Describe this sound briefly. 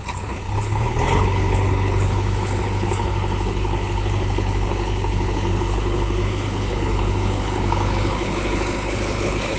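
JCB 3DX backhoe loader's diesel engine running steadily as the machine works its front loader bucket.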